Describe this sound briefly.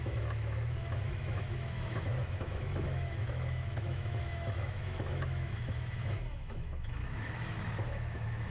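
Kubota compact tractor's diesel engine running steadily as the tractor is driven, with scattered rattles and knocks and a thin high whine.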